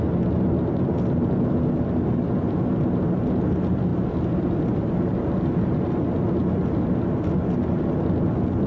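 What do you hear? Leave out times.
Steady road noise inside a moving car's cabin: tyre and engine noise at cruising speed, an even rumble with a faint steady low hum.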